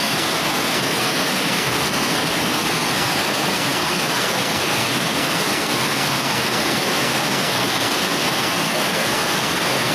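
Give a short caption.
Minoh Falls, a tall waterfall, plunging into its pool: a steady, even rush of falling water.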